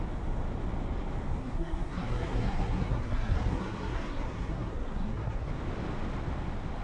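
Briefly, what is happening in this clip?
Steady, loud rush of wind buffeting the camera microphone on a paraglider in flight, swelling and easing slightly in gusts.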